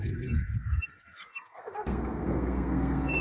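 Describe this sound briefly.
Luminous home inverter's low-battery alarm buzzer, sounding because its battery is run down and the inverter is about to cut off. It gives a few short high beeps.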